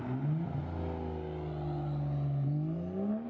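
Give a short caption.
Straight-piped exhaust of a BMW 335i's turbocharged inline-six, loud, revving up and falling back again and again as the car drives down the road. There are abrupt breaks between passes.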